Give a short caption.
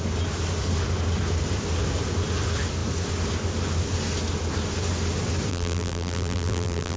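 Passenger ferry under way: a steady low engine drone under a constant rush of wind and water.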